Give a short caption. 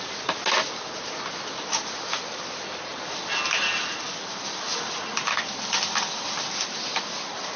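Sparse light metallic clicks and clinks from tools or small engine parts being handled, over a quiet background.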